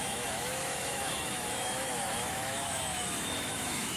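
Motorcycle engines running among a crowd of men's voices shouting and talking, a loud, steady mix with no break.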